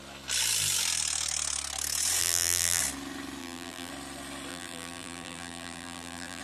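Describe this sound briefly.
Farmtrac 60 T20 tractor's diesel engine pulling a harrow under heavy load, revving up and down several times and held at high revs for long stretches. Four loud bursts of hissing noise cut in over it.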